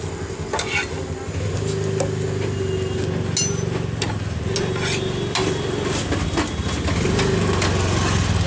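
Metal spatula clinking and scraping against an iron frying pan while egg toast fries, with sharp taps, the loudest about three and a half seconds in. A low engine drone runs underneath from about two seconds in.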